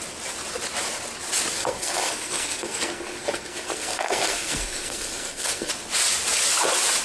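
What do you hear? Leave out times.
Thin plastic bag crinkling and rustling irregularly as hands stretch a wet hat hood over a plastic-covered hat block.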